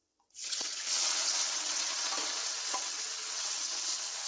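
Chopped onions dropped into hot oil in an iron kadai, sizzling loudly from about half a second in, with a few light scrapes of a steel ladle stirring them.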